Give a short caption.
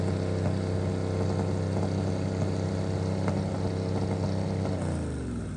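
Marine V8 engine running steadily through water-cooled exhaust hoses, its EST ignition just re-timed to 8 degrees base and 30 degrees total.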